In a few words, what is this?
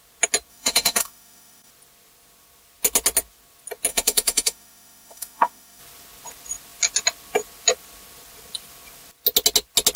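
metal housing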